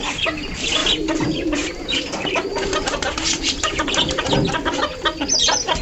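Pigeons cooing, with many light clicks throughout.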